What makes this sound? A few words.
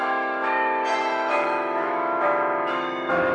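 carillon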